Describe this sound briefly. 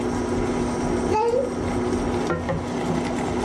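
Pork being stir-fried in a frying pan, with a utensil repeatedly stirring, scraping and clinking against the pan, over a steady hum.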